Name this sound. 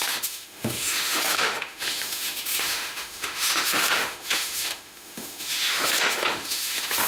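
paper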